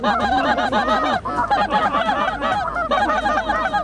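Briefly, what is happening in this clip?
A flock of geese honking, many calls overlapping in a dense, continuous chorus.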